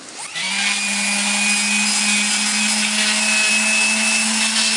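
Electric palm sander switched on about half a second in, then running steadily with 150-grit paper against the car's rusted body panel, a steady motor hum under the hiss of the paper on the metal.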